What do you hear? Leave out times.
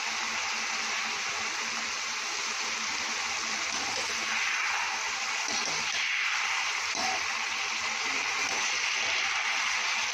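Silkworm pupae sizzling in a wok.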